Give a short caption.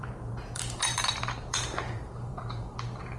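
Metal clinks of a wrench and triple-square bit working on a sway bar end link's 16 mm nut.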